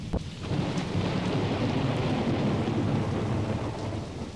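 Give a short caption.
Steady rain fading in.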